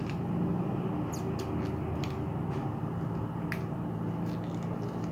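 A few scattered light clicks from fingers handling a small plastic slime container and its snap-on lid, over a steady low hum.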